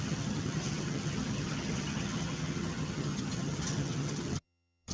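Steady low rumbling noise with no monkey calls in it, cut off by a brief moment of dead silence near the end.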